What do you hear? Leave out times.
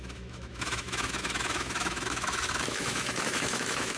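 Paper and a plastic zip-lock bag crinkling and rustling as sifted pyrotechnic primer powder is tipped off the paper into the bag.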